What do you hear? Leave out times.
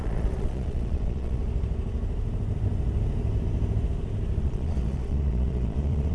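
Motorcycle engine running under way on the road, with a steady low rumble.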